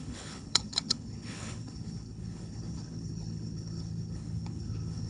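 Three sharp clicks close together about half a second in as a gas canister and a glass-globe gas lantern are handled and fitted together, over a faint steady low hum.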